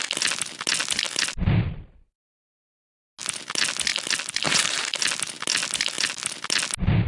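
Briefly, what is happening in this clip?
Crisp, dense crackling and crunching, a foley effect of a blade scraping through a brittle crust.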